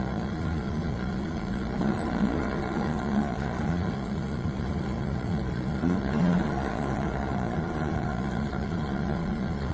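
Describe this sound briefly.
Petrol engine of an Arpal AM-80BD branch chipper running steadily at working speed, with a few brief swells in loudness.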